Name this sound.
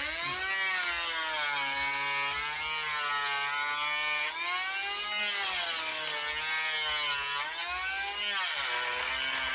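electric planer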